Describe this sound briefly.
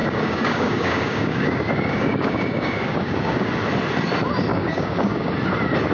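Passenger train running through a rail tunnel, heard from an open carriage doorway: a loud, steady rumble of wheels on rails, echoing off the tunnel walls.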